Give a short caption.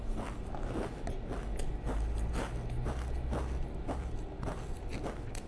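Close-miked chewing and crunching of crisp snack food.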